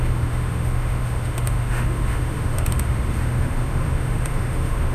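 A few light computer mouse clicks over a steady low hum.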